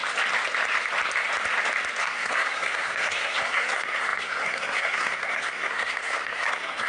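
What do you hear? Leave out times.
Audience applauding: dense, steady clapping that starts abruptly just after the line ends.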